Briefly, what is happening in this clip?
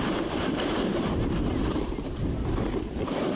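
Wind buffeting the microphone of a skier's camera during a downhill run, mixed with the hiss and scrape of skis on hard, mostly artificial groomed snow. The noise swells and eases as the skier turns.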